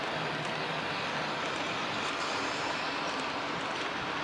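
HO-scale model passenger cars rolling past on the track: a steady rushing rattle of metal wheels on rail, with scattered light ticks.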